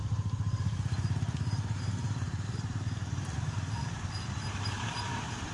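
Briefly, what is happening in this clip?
Road traffic on a dirt road.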